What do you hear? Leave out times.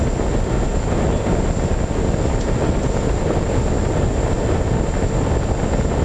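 Steady rush of wind over a fixed-wing RC plane in flight, with faint steady high tones underneath.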